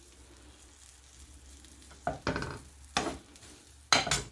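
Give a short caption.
Buttered bread slices sizzling in a frying pan, with a metal spoon scraping and tapping against the pan.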